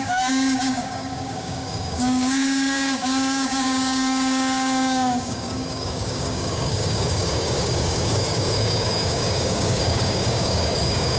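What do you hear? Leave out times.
Lima Shay geared steam locomotives blowing their steam whistles.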